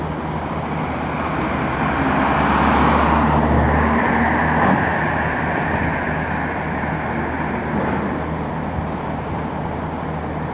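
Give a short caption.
Diesel shunting locomotive's engine running steadily as it moves slowly along the depot track.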